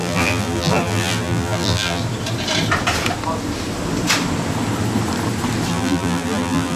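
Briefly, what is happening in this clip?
Metal clinks and clatter of a slotted spoon against a wok and steel colander as fried samosas are lifted out, over a steady low hum.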